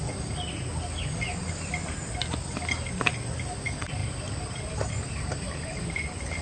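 Outdoor evening ambience: a steady high insect drone with faint scattered bird chirps, and a few light clicks and taps about two and a half seconds in.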